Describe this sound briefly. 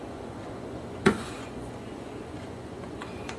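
Light kitchen clicks as a metal measuring spoon taps against a small stainless steel saucepan and a glass bottle.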